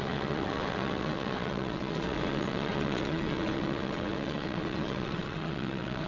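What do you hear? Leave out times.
Compact Kubota tractor's diesel engine running steadily as it drives, its pitch shifting a few times, with occasional sharp knocks and rattles.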